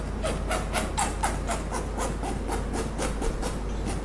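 A nearly empty plastic squeeze bottle of white acrylic pouring paint squeezed in quick repeated pumps, about four a second, as the last of the paint is forced out.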